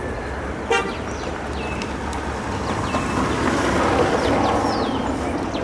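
A single short horn-like toot about a second in, over steady outdoor background noise. Small birds chirp throughout, and a broad rushing noise swells and fades in the middle.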